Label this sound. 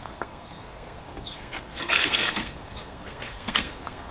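camp table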